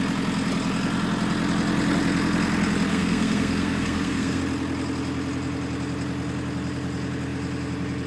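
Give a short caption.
A 2013 JCB 3CX Sitemaster backhoe loader's four-cylinder diesel engine idling steadily.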